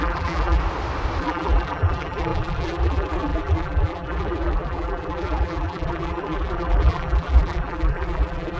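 Boeing 787-8 airliner's GEnx turbofans running at taxi power as it rolls slowly onto the runway: a steady jet-engine hiss over a low, uneven rumble.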